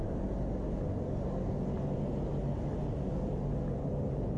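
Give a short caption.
Steady, loud low rumble with no clear events or rhythm.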